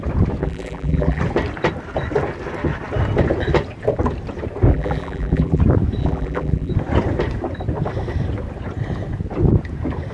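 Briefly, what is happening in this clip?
Wind on the microphone and water around a small boat at sea, with scattered faint knocks and clicks while a hooked fish is played on rod and reel.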